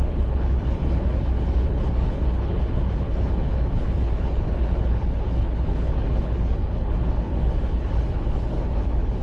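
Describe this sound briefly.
In-cabin noise of a 2006 Ford Crown Victoria Police Interceptor at highway speed: its 4.6-litre V8 and wind and tyre roar make a steady low rumble.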